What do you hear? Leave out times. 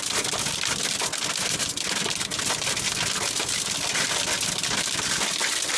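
Hail drumming on a car's roof and windows, heard from inside the cabin: a dense, unbroken patter of countless small hard impacts.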